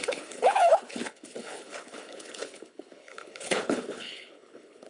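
Handling noise: rustling, crinkling and knocks as things are moved about, with a short squeak about half a second in.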